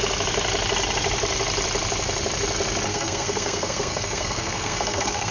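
1953 Cadillac Series 62's V8 engine idling steadily, heard up close under the hood, with its clutchless belt-driven Frigidaire air-conditioning compressor turning along with it. A fast, even ticking runs through the sound.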